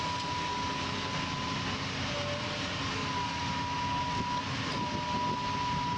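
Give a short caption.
Case tracked excavator running steadily while it demolishes a wood-framed building, with a steady high whine over the engine that wavers and breaks off now and then.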